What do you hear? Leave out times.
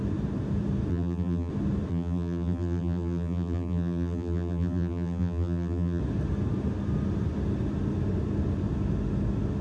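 Cabin noise of an Embraer E175 airliner in flight: a steady rush of airflow and the hum of its CF34 turbofan engines.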